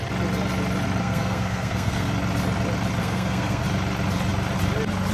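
John Deere compact tractor's diesel engine running steadily as the tractor drives forward, picking up slightly in level about a third of a second in.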